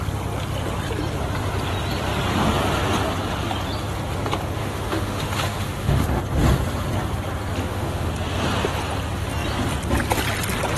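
Steady low rumble of wind on a phone microphone with water lapping at the shoreline, and a few soft bumps about six and a half seconds in and again near the end.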